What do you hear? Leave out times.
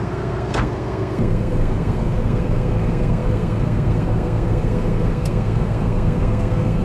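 John Deere combine harvester running with a steady engine drone.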